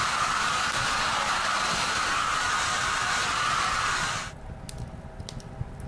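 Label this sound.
hair dryer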